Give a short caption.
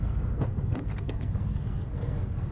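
Steady low rumble of a moving train heard from inside the carriage.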